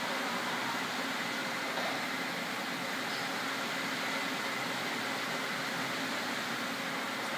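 Steady mechanical hum of a factory floor, with no distinct knocks or events.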